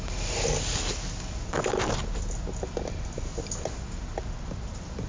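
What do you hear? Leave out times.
A large green Antep acı dolma pepper torn apart by hand.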